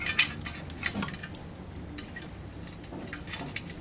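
Scattered light metallic clicks and taps as a steel screw is handled and set against a steel sink-mounting bracket on the wall, with one sharper click about one and a half seconds in.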